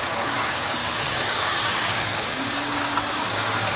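Lionel 8350 U.S. Steel switcher locomotive pulling its freight cars around a loop of O-27 tubular track: a steady motor whir with light clicking of wheels over the track joints, a little louder as the engine passes close by.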